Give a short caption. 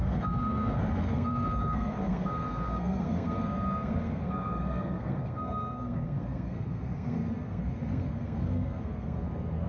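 Cat 950M wheel loader's diesel engine working under load.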